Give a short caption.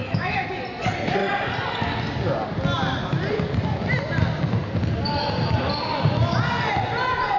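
Youth basketball game sounds: a ball bouncing on a gym floor among many voices of players and spectators.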